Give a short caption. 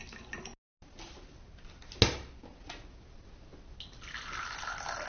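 Freshly brewed coffee trickling in a thin stream from a cloth coffee filter into a thermos flask, its pitch rising as the flask fills.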